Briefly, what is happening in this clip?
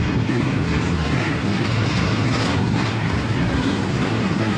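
Double-stack intermodal container train rolling past on well cars: a steady rumble of steel wheels on rail, with scattered clicks and clacks as the wheel trucks cross rail joints.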